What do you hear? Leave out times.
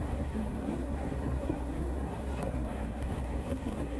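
Passenger train running at speed, heard from inside the carriage: a steady low running noise of wheels on rails and the moving coach.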